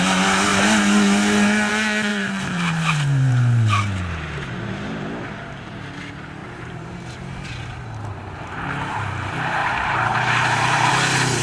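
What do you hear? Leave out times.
A small rally hatchback's engine revs hard.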